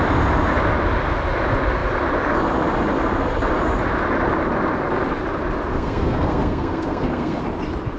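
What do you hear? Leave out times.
Dualtron Thunder electric scooter riding along a rough lane: steady wind noise on the microphone and tyre rumble, with a faint hub-motor whine that drifts up and down in pitch with speed.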